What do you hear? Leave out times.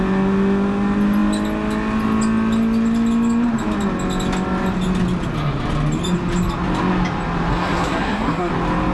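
Renault Clio Sport 182's 2.0-litre four-cylinder engine heard from inside the race car under hard acceleration.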